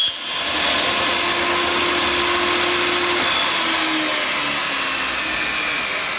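Benchtop table saw running with no load. The high whine of its blade cutting through vinyl J-channel stops abruptly just after the start, leaving the steady noise of the motor and spinning blade.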